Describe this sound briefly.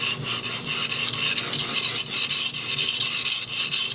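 White-steel cleaver blade stroked back and forth on a 320-grit Nubatama Bamboo waterstone: a quick, rhythmic gritty scraping with each stroke. The sound is softer now that the stone is more hydrated.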